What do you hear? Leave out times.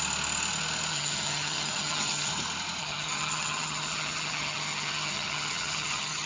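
Massey Ferguson 375 tractor's diesel engine running steadily under heavy load as it drags an overloaded sugarcane trolley, straining hard enough that its front wheels lift off the ground. Just after the three-quarter mark the sound breaks off for a moment and returns fainter, heard from further away.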